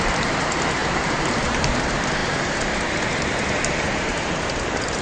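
Creek water rushing steadily, with a few faint clicks on top.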